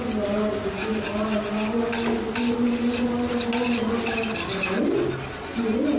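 Metal scraper rasping and clicking against steel cookware in a run of short, irregular strokes, over a steady low hum.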